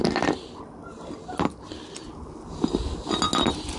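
Scattered light metallic clinks and knocks from a rusty rear brake caliper mounting bracket and its slide pins as it is moved on the ground. A quick run of clinks comes at the start, one more about one and a half seconds in, and a cluster near the end.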